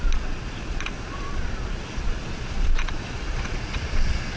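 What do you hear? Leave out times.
Strong wind gusting on the microphone as a low rumble, with a few sharp footstep clicks on the pavement at a walking pace.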